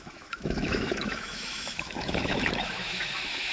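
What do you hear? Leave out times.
Scuba diver's breathing through a regulator underwater.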